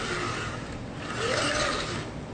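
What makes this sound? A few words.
spline roller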